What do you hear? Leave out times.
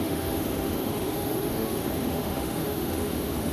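Jet aircraft running steadily: a continuous low roar with a thin high whine over it.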